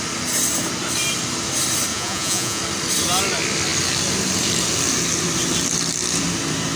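Steady street traffic and engine noise, with a low running hum throughout and faint voices in the background.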